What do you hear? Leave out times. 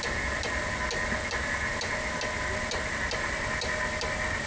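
Black Forest cuckoo clock's mechanical movement ticking steadily and evenly.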